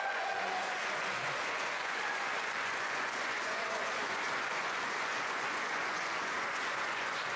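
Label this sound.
applause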